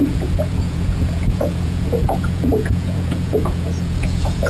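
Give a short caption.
Sounds of a small fishing boat on the water.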